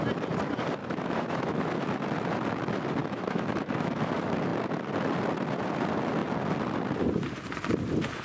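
Strong mountain wind buffeting the microphone: a loud, steady rushing noise, turning to a lower rumble near the end.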